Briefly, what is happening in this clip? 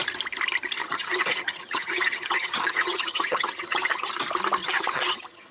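Paint being stirred and sloshed with a stick in a plastic bucket, a long wet, crackly churning.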